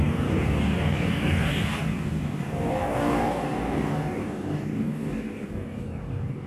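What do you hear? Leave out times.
Road traffic of motorbikes and cars driving past, a steady engine rumble with vehicles swelling by.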